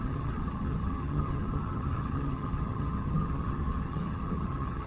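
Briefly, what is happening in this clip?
Snowmobile engine running at a steady cruise, its drone rising and falling a little in pitch, with wind buffeting the microphone.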